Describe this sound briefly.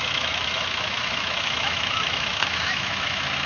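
A fire engine's motor idling steadily while it supplies the charged hose lines, a low even hum under a steady hiss.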